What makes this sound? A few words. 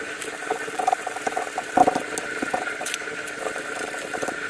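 paintbrush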